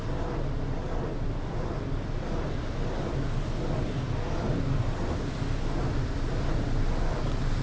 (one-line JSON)
{"title": "VÅRDKASBACKEN, Härnösand, Sverige - by the windmill", "date": "2020-09-18 15:33:00", "description": "Recorded on a windy day at the wind turbine up at Vårdkasen in Härnösand. The recording was made with two omnidirectional microphones", "latitude": "62.61", "longitude": "17.95", "altitude": "134", "timezone": "Europe/Stockholm"}